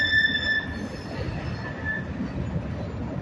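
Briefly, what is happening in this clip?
Freight train rolling past with a steady low rumble.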